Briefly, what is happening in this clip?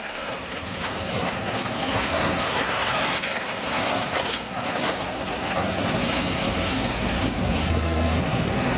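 Hydraulic excavator tearing down a timber-framed building: its diesel engine runs under load while wood beams crack and splinter and debris crashes down, loud and without a break.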